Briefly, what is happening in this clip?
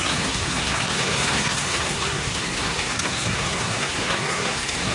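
Heavy thunderstorm rain falling steadily.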